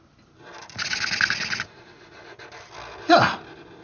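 Felt-tip marker drawing a circle on paper: a scratchy rub of the tip lasting just under a second. Near the end, a brief sound from a voice that falls in pitch.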